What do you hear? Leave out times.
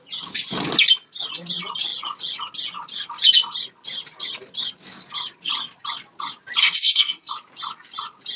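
Budgerigars chirping and chattering in a rapid, continuous stream of short calls.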